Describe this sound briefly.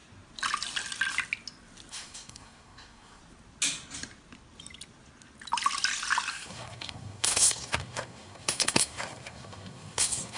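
Slime squeezed and pressed by hand: wet squishing with quick runs of sharp pops and crackles.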